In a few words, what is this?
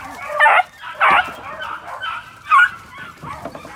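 puppy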